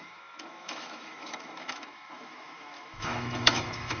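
Videotape machine mechanism clicking and whirring over a faint hiss, then a steady low electrical hum comes in about three seconds in as the CRT picture comes up.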